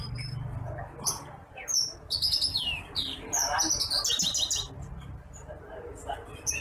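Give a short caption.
Branjangan apung (titimplik), a small rice-field pipit, singing in its cage.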